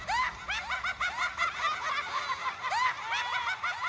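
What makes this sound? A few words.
laughter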